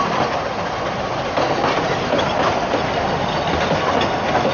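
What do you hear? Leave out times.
Narrow-gauge steam locomotive pulling a train past close by.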